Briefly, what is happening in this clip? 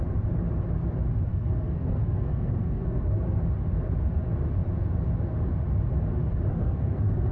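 Steady low rumble of road and engine noise inside a car's cabin while driving on a freeway.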